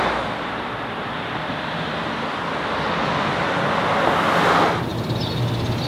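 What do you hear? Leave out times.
Street traffic: cars driving past.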